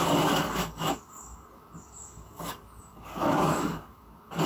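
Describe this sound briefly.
Joint compound being spread and scraped into gaps with a putty knife: a few short, irregular scrapes.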